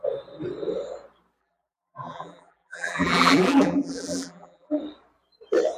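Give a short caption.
A man crying out in loud, wordless roars and groans: three long drawn-out cries, with shorter grunts between them. The cries come from a man being treated in a healing session against black magic (santet), a reaction taken there for possession.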